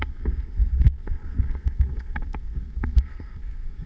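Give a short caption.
Mountain bike ridden fast over a dry dirt trail: steady wind rumble on the bike-mounted camera's microphone with frequent irregular knocks and rattles as the bike bounces over bumps.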